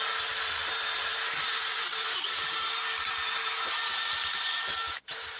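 Makita 18V cordless drill spinning a wire brush against the rusty hub face of a brake disc, a steady whirring, scratchy scour of wire on metal. It cuts out for an instant about five seconds in and carries on more quietly. The hub is being cleaned so a wheel spacer will sit flush.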